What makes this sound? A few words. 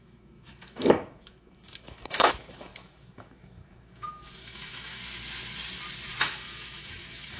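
frying pan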